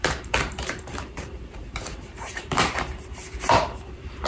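Tarot cards being handled and tapped down on a table: a scattering of light clicks, the two loudest near the middle, under a second apart.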